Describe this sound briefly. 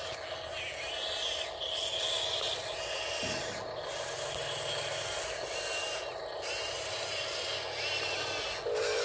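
Hobby RC construction models running.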